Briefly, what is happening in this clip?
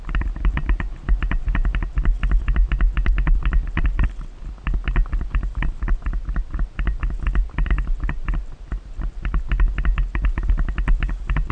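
Fast, continual knocking and rattling from riding an Icelandic horse at a quick gait along a sandy trail, heard from a rider-worn camera, over a low rumble.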